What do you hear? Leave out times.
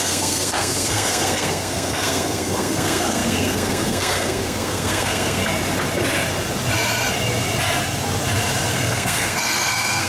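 C11-class steam tank locomotive moving slowly with its cylinder drain cocks open: steam hissing out by the wheels.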